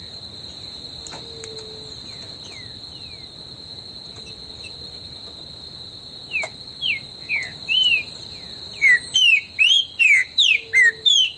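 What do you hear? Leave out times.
Green-winged saltator (trinca-ferro) singing three bursts of quick, loud, falling notes.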